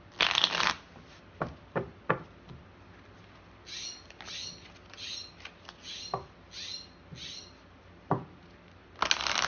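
A deck of tarot cards shuffled by hand: two loud shuffling bursts, one about half a second in and one near the end, with a few sharp taps of the cards in between. In the middle a jay outside calls about seven times in a row, short harsh calls a little under twice a second.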